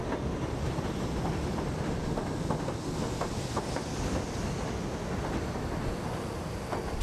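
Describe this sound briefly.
R68A subway train pulling into an elevated station alongside the platform: a steady rumble of steel wheels on the rails with clicks over the rail joints.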